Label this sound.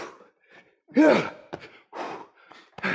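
breathing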